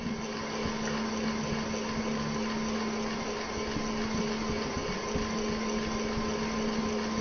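A steady low hum over a faint even hiss, cutting off abruptly near the end.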